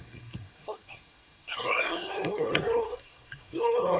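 Young kittens mewing faintly. One high mew rises and falls about two seconds in and runs on into a lower, drawn-out cry, and a shorter mew comes near the end.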